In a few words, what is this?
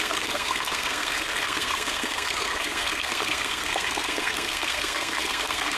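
stream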